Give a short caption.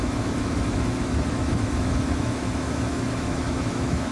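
Rooftop heat pump outdoor unit running, its compressor making a loud steady hum with a rough low rumble under it: the compressor noise the unit is being filmed for.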